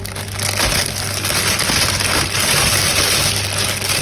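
A plastic bag of mixed nuts being handled, the plastic crinkling and rustling in a dense, continuous crackle.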